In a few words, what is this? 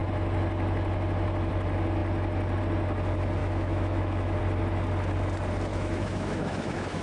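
motor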